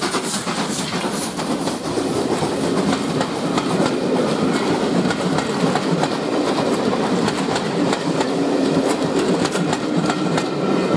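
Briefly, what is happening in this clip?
GWR 5700 Class 0-6-0 pannier tank steam locomotive working a passenger train past, its exhaust beats growing louder as it approaches.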